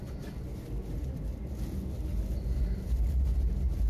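A low, steady rumble that gets louder about halfway through.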